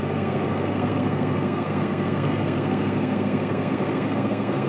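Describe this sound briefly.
Heavy diesel engine running steadily.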